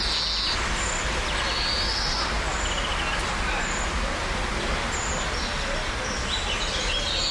Alameda da Encarnação, Lisboa, Portugal - Garden Sounds - Garden Sounds
Small garden near a church in Encanrnação, Lisbon. People, birds and traffic. Recorded with a pair of matched primos 172 into a mixpre6.